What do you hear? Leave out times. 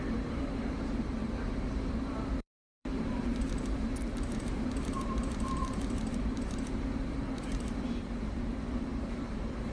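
Loud steady rumble and hum of background noise, broken by brief dead silences where short clips are spliced together.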